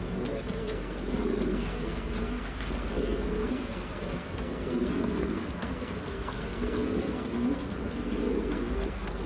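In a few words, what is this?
pigeon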